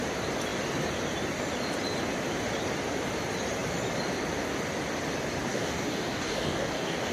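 Steady rush of flowing river water, an even hiss without change, with a few faint high chirps now and then.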